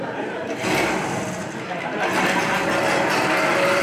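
Small portable petrol generator starting up and running, getting louder through the second half, with voices over it.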